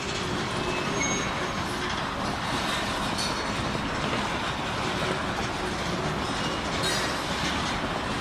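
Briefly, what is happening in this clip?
Wheels of a long Union Pacific freight train squealing and clattering as the cars roll over a series of track switches: noisy.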